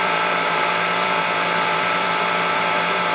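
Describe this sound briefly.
Film projector running steadily: a constant mechanical whir with a fixed pitch, unchanged throughout.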